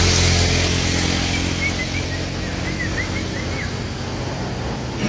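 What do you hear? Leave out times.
A motor vehicle passing on the road.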